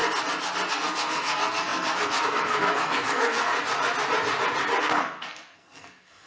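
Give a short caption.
Handsaw with a thin Japanese-style blade cutting through birch plywood in quick, rasping strokes.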